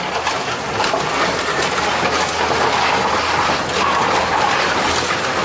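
Car creeping along an overgrown forest track, heard from inside the cabin: the engine drones under a steady rushing of tall grass and brush against the body, with a few light knocks from the rough ground.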